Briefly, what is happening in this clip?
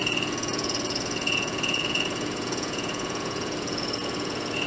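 Vertical milling machine spindle running with a steady hum.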